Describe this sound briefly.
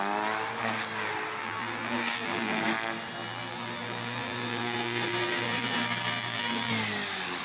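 Align T-Rex 450 Pro electric RC helicopter flying, its motor and main rotor whining and buzzing, rising and falling in pitch as it manoeuvres.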